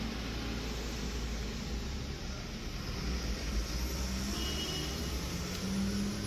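Steady road and engine noise heard from inside a slowly moving car's cabin in city traffic, a continuous low rumble with a faint engine hum, close behind a heavy tipper truck.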